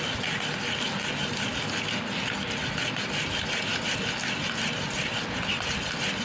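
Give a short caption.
A spoon stirring and beating a thick mix of instant coffee, sugar and chocolate powder with a little water: a steady scraping with frequent small clicks.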